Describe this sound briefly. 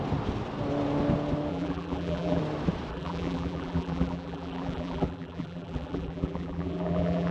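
BBR GTi Super 185–tuned Mazda MX-5 NC's four-cylinder engine accelerating through the gears, its pitch climbing in each gear and dropping at the shifts, several times over, above heavy wind and road rumble.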